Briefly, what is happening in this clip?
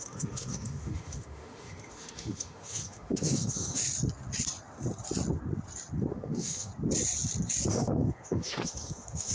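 Handling noise from a phone being carried while walking through dry undergrowth: irregular muffled thumps and rubbing, with twigs and dead leaves crackling underfoot.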